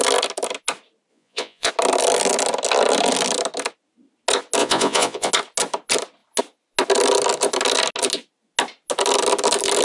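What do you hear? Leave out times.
Small magnetic balls clicking and snapping together in quick runs of sharp clicks, with several stretches of dense continuous rattling as balls are rolled and pressed against one another.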